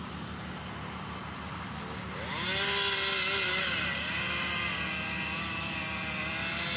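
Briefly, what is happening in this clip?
A chainsaw running in bursts.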